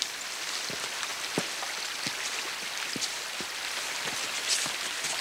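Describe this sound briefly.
Hikers' boots on a rocky mountain path.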